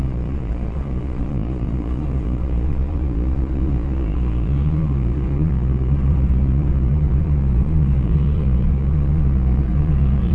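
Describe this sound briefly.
Heavy truck's engine and road noise heard inside the cab, a steady low drone with a constant hum, as it climbs a long grade at low speed.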